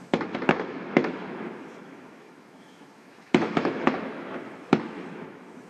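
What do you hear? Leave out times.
Aerial firework shells bursting at a fireworks display.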